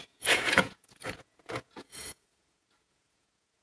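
Several short scraping and rustling handling noises in the first two seconds, like a ceramic plate and crumbly laddu mixture being moved on a hard surface, then quiet.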